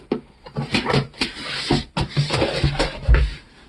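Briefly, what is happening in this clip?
Scissors slicing and scraping along packing tape on a cardboard box, with strips of tape being peeled off. The sound comes in irregular scratchy bursts with sharp clicks and short pauses between them.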